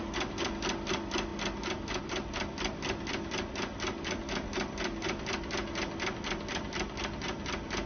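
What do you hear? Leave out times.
Film projector running.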